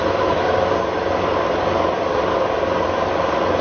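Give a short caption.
Heavy machine-shop machinery running with a loud, steady drone and several steady hums layered over it.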